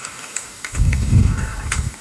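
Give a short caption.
Computer mouse clicking: scattered single clicks and double-clicks.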